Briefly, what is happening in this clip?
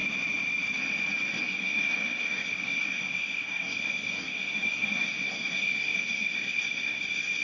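Fighter jet engines running on the ground as the jets taxi: a steady high-pitched whine over a low rumble.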